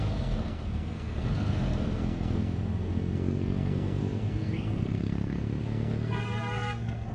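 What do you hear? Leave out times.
Heavily loaded diesel cargo truck labouring up a steep grade.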